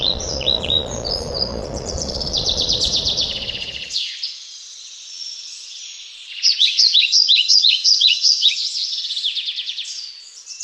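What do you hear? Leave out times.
A songbird singing phrases of quick, repeated high notes, with pauses between the phrases.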